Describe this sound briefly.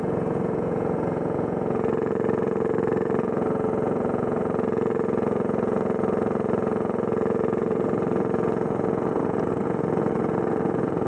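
Go-kart engine running steadily at speed, heard close up from onboard the kart, its note holding a fairly even pitch.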